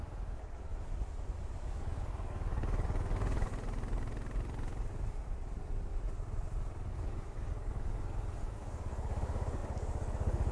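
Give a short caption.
Yamaha SR400's air-cooled single-cylinder engine running while the motorcycle is ridden on the road, under steady wind and road noise.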